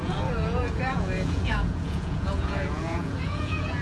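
Steady low rumble of the safari tour vehicle's engine, with people talking over it.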